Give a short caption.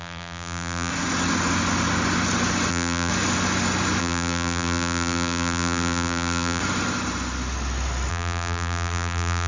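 A quieter steady hiss.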